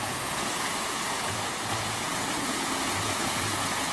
Centrum, Białystok, Polska - fontanna-Ratusz
fontanna przy Ratuszu, Rynek Kościuszki